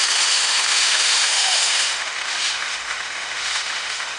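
A steady hiss of steam or smoke venting from the Man Engine giant mechanical puppet, cutting off about two seconds in. Scattered clapping and cheering from a large crowd follow.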